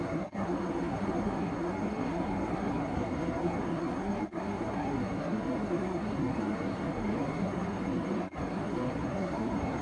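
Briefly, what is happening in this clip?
Boeing 787-8 passenger cabin at cruise: a steady rush of air and engine hum.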